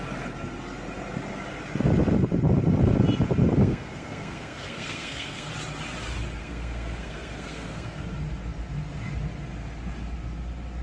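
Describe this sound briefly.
Car driving along a road, heard from inside: a steady low engine and tyre rumble.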